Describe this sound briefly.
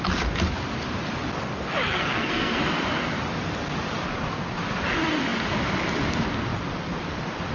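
Charred campfire logs clunking and knocking as they are moved on the coals.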